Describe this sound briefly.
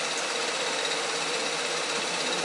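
A steady mechanical whir with a hiss and a few faint constant tones, running evenly without a break.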